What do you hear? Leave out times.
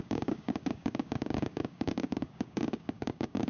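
Daytime aerial fireworks by Gioiese Fireworks bursting overhead.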